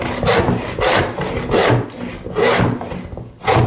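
Plow plane cutting a groove in wood with short, choppy strokes, each stroke a rasping shear of the iron through the grain, a little over one a second.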